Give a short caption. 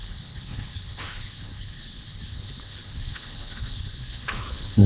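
Steady high-pitched chorus of insects, with a few faint clicks scattered through it.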